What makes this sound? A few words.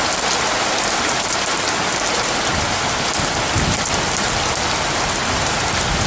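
rain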